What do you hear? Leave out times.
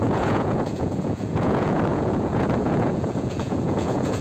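An express train's passenger coach running at speed, heard from its window: a steady rumble and rush of wheels on rail, with wind buffeting the microphone.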